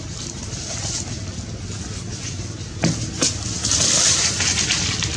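Dry leaves crackling and rustling under monkeys moving on leaf litter. There are sharp cracks about two and a half seconds in, again half a second later and near the end, with a longer crackly rustle in between, over a low steady background rumble.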